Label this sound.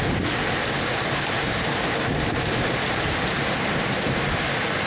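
thunderstorm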